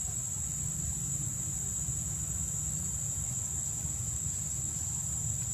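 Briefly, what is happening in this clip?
Steady, high-pitched buzz of an outdoor insect chorus, unbroken throughout, over a low steady rumble.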